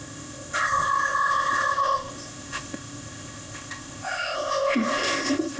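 Tabby cat shut inside a glass shower enclosure giving two long meows, wanting to be let out. The second meow is followed by a few sharp knocks as it paws at the bottom of the glass door.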